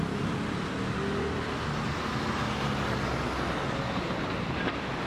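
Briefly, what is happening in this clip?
Street traffic noise.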